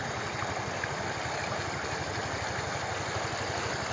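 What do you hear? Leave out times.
Shallow stream flowing steadily, an even rush of water.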